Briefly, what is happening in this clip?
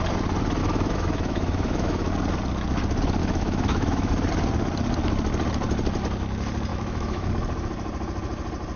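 Motorcycle engine running as the bike rides slowly over a rough trail, heard from on board.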